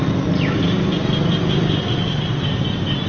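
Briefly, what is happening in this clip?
Outdoor background sound: a steady low rumble under a high, unevenly pulsing chirr.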